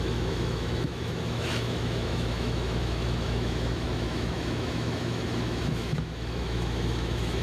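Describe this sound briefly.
Steady low hum of machine shop machinery running, with two light clicks of small metal parts being handled at a cylinder head's valve.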